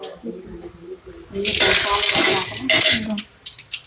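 Steel perforated skimmer scraping and clanking against a steel bowl as freshly fried murukulu are lifted out. The metal noise is loudest from a little under two seconds in, with a second sharp clank about a second later.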